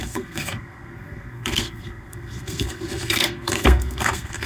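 Tarot cards being drawn and laid down on a table: a few short swishes of card stock sliding over other cards, with a light tap of a card landing a little before the end.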